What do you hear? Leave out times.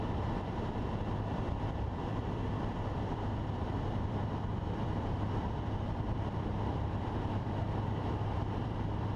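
Light aircraft's engine and propeller running at a steady drone, heard loud from inside the cockpit.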